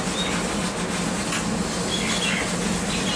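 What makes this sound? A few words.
bird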